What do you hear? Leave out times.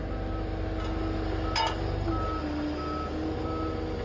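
A diesel mini excavator running at the sewer-repair dig.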